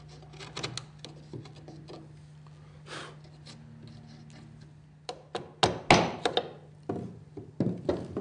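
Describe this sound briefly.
Wood chisel driven by quick light mallet taps, paring back the walls of a halving-joint socket in Fijian cedar.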